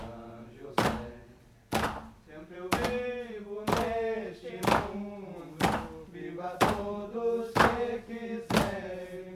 Mapia- Amazonas, Brazilië - batisao: hammering the vine
batisao: hammering the vine
Região Norte, Brasil, 9 July 1996, 08:04